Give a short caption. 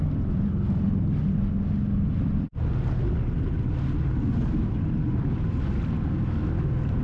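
Small boat under way on open water: a steady, loud low rumble with wind buffeting the microphone.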